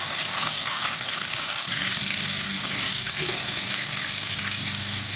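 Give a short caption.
Two whole fish frying in hot soybean oil in an aluminium wok, with hot oil ladled over them: a steady sizzle full of fine crackling.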